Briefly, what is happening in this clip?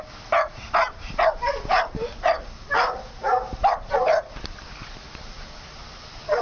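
Dogs barking in play: long runs of rapid, high-pitched barks.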